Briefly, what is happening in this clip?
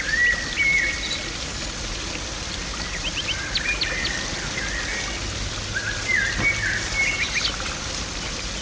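Garden pond water splashing and rushing steadily.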